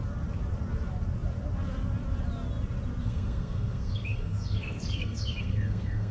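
Honey bee colony buzzing steadily as a frame covered in bees is lifted out of the open hive. About four seconds in, a short run of high, falling chirps sounds over the hum.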